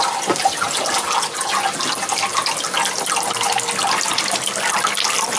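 Solar bird bath fountain jet running: a steady splashing of water falling back into the basin, with many small drips.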